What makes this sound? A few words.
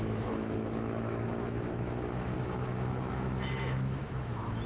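engine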